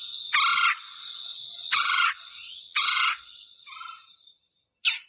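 Recording of a red-bellied woodpecker giving its rolling, trilled call four times, about a second apart, with a thin, steady whistle from another bird behind it. A few shorter, sharper notes follow near the end.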